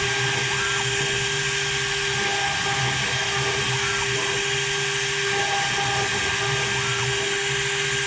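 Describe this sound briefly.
CNC wood lathe's high-speed carving spindle running with a steady whine as its bit cuts a pattern into a turned wooden baluster.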